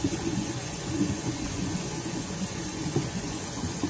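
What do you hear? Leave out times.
Kitchen sink faucet running steadily.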